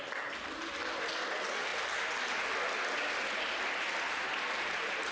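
Theatre audience applauding, swelling over the first couple of seconds and then holding steady.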